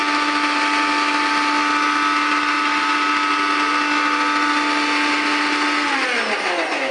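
Eveready electric mixer grinder running at a steady high speed with a loud whine, the jar's lid held down by hand. About five and a half seconds in it is switched off and the motor winds down, its pitch falling as it slows.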